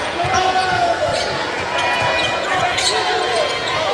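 A basketball being dribbled on a hardwood arena court, with short squeaks of sneakers as players cut.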